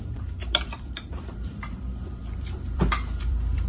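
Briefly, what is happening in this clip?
Metal spoon clinking and scraping against ceramic plates and a serving bowl while adobo is served.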